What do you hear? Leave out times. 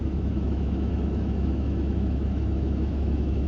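Helicopter rotor and engine, heard from inside the cabin as a loud, steady drone.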